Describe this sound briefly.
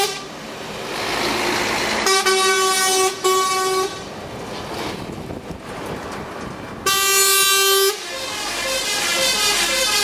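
A convoy of lorries passing with diesel engines running while their drivers sound air horns: long held horn chords for the first part, broken by passing engine and tyre noise.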